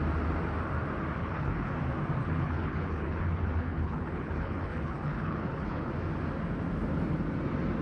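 Steady low rumble with a hiss of jet aircraft noise, heard from behind a window.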